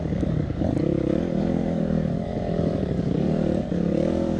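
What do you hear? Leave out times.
Enduro dirt bike engine revving up and down constantly as it is ridden hard over a rough dirt trail, with occasional sharp knocks and rattles.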